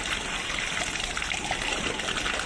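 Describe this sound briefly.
A steady stream of water gushing and splashing onto a large fish and the tiled floor as hands rinse it.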